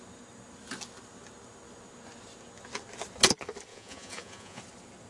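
Camera knocked about as a cat leaps from a pear tree onto the cameraman's shoulder: scattered scrapes and rustles, then one loud thump a little before three and a half seconds in, followed by a few smaller knocks.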